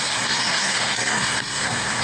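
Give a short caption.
Birds calling in short, quick high notes over a steady hiss.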